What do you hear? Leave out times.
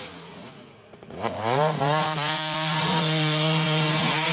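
Two-stroke dirt bike engines revving hard, the pitch rising and falling over and over.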